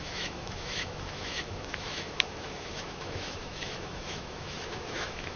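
Pink grooming brush raking through a cat's fur in faint, quick strokes, about three a second. One sharp click about two seconds in.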